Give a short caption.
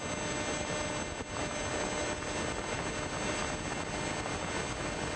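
Skywalker FPV plane's electric motor and propeller whining steadily under a constant rush of wind, heard from the onboard camera.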